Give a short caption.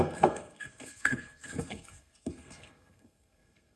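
A metal fork stirring flour into egg-and-oil batter in a glass mixing bowl, its tines clinking and scraping against the glass in short knocks.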